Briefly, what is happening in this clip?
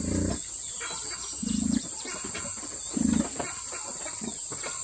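Rural outdoor background: a steady high-pitched hum.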